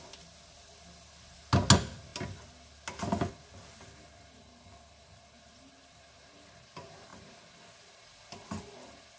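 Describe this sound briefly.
Wooden spatula stirring and tossing bean sprouts and vegetables in a frying pan.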